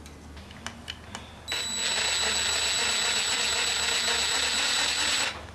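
Cordless impact driver running for almost four seconds on a screw in a metal plate, a rapid rattling hammer with a steady high whine, stopping suddenly. A few light metal clicks before it and one sharp click near the end.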